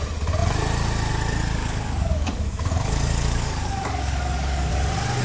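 A motor vehicle's engine running on the move, its pitch rising and falling as it speeds up and eases off, over a steady low rumble.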